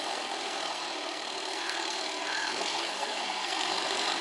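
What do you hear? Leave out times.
Tractor diesel engine running steadily under load while it drives a rotavator through a flooded paddy field.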